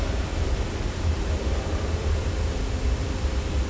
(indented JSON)
{
  "title": "The palace of students, Dnipro, Ukraine - The palace of students - Room 27 [Dnipro]",
  "date": "2017-05-26 15:30:00",
  "latitude": "48.46",
  "longitude": "35.07",
  "altitude": "100",
  "timezone": "Europe/Kiev"
}